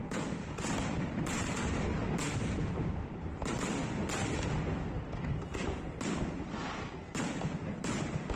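Fireworks display: aerial shells bursting one after another, about a dozen sharp bangs at uneven intervals over a continuous low rumble.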